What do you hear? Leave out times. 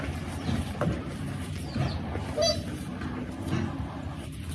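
Hands squeezing and crumbling a pile of reformed gym chalk powder.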